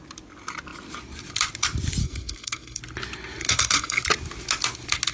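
Plastic parts of a transforming Megatron robot toy and its add-on kit clicking and knocking as the figure is handled and its legs repositioned: scattered sharp clicks, a couple about one and a half seconds in and a quick cluster near the end.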